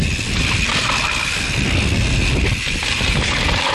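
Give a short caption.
Mountain bike rolling down a dirt singletrack, with wind rumbling on the camera microphone and frequent clicks and rattles from the bike over the bumpy trail.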